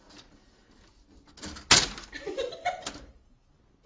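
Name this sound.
printer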